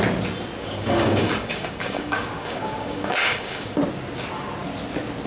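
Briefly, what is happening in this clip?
A tarot deck being shuffled by hand: quiet rustling and light card clicks.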